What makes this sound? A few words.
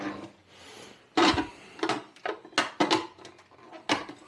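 stand mixer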